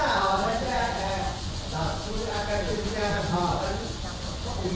Paper Dome, 桃米里 Puli Township - Press conference
Old people introduce traditional fishing tools, Cicadas sound, Traffic sound